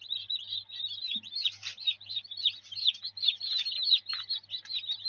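Newly hatched chicks peeping inside an egg incubator: rapid, continuous high peeps, each falling in pitch, over a steady low hum. A brief click about one and a half seconds in and again near the end.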